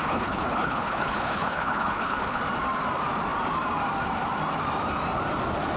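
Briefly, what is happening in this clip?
Sirens of Spartan Gladiator/Smeal fire trucks responding code 3 and drawing nearer.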